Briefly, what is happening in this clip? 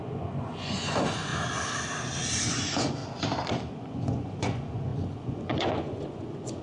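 A knife blade in a plastic holder glides along the glass edge, slicing through two layers of window tint film.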